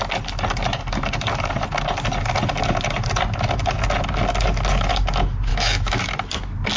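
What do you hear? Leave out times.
Hand ratchet clicking rapidly as it runs in the battery hold-down clamp bolt.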